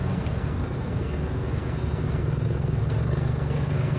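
Close street traffic: a steady low engine rumble that grows louder in the second half, from a dump truck and a motorcycle tricycle passing by.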